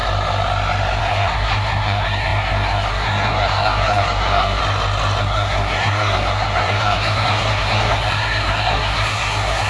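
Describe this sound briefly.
Swaraj 735 diesel tractor engines running steadily, a loud low drone, while towing a tractor stuck in wet sand. Voices of people can be heard underneath.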